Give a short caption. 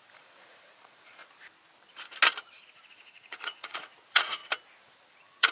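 Sharp snaps and knocks of dry twigs being broken and fed into a small folding steel twig stove while a fire is laid and lit.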